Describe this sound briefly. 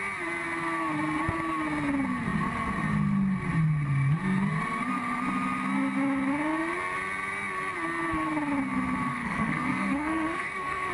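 Car-cross buggy's engine heard onboard at racing speed.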